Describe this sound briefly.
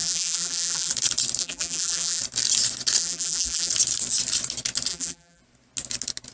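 Foil Pokémon TCG booster pack wrapper crinkling and tearing open.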